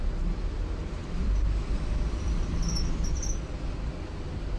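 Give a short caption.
Interior running noise of an Optare Solo M950 bus on the move: its diesel engine running under road rumble, with short high squeaks from inside the bus now and then.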